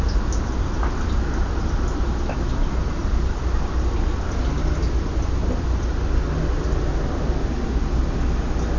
Grožnjan, Croatia - at the edge of the small city
before sundown, winter time, distant trunks sawing, water drippings